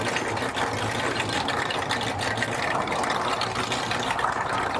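A 150 hp Mercury outboard motor on a bass boat running steadily at idle as the boat moves slowly through the water.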